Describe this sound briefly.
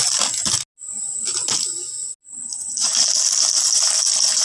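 Hot oil sizzling and crackling around red lentil fritters deep-frying in a pan. It comes in a few short stretches.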